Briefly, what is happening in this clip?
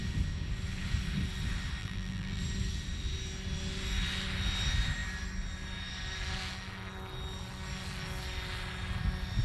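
Large-scale Hughes MD500D radio-controlled helicopter flying low past: a steady high whine over the chop of its rotor blades, swelling and fading as it passes close several times.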